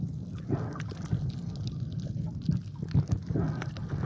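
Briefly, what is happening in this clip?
Muffled underwater sound from a camera held below the surface while snorkelling: a steady low rumble of water moving against the microphone, with irregular clicks and crackles and a few louder surges.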